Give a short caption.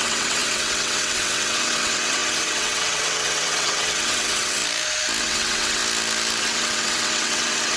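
Ozito wet/dry shop vacuum running steadily together with a hand drill boring into a concrete slab, the vacuum drawing off the dust at the hole.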